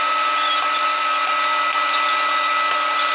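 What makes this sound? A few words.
circuit board handling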